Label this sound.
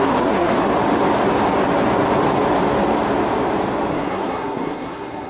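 electric motor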